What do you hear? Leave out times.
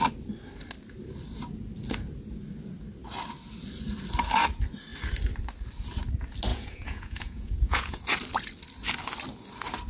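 Irregular scraping, crunching and tearing handling sounds, broken by sharp clicks and knocks.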